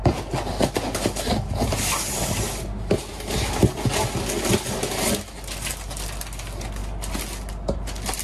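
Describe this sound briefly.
A cardboard box being opened by hand: flaps scraping and bending, paper leaflets rustling, and scattered short knocks as it is handled on the counter.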